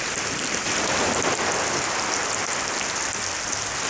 Berck, France - Berck - Plage
Berck - Plage
Avant la marée haute - des bulles d'air crépitent à la surface.